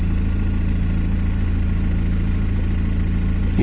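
BMW 320d's four-cylinder diesel engine idling steadily in park, heard from inside the cabin.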